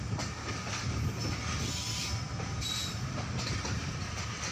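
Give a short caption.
Passenger train pulling out of a station, heard from inside a coach at an open window: the steady rumble of the carriage with wheels clicking over rail joints, and several short, high-pitched wheel squeals.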